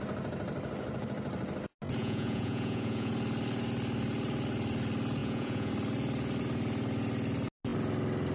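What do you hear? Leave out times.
Engine of a motorized outrigger boat running steadily under way, loud and even, with two brief dropouts in the sound.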